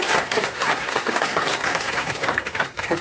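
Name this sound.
applause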